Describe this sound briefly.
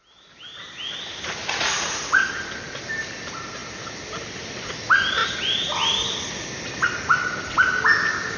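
Celebes crested macaques giving brief, shrill calls.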